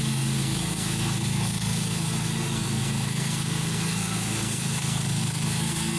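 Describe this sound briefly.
Commercial walk-behind lawn mower's engine running steadily while mowing grass, swelling slightly as the mower passes close and easing as it moves away.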